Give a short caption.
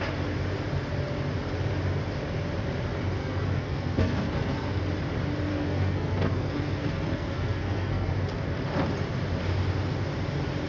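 Hitachi ZX870LCR demolition excavator's six-cylinder Isuzu diesel running steadily under load as its high-reach attachment breaks up a concrete building. Sharp cracks and clatter of breaking concrete and falling rubble come now and then.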